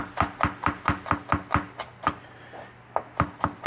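Chef's knife mincing fresh garlic on a white plastic cutting board: a quick, even run of chops at about five a second, a short pause about two seconds in, then another run of chops.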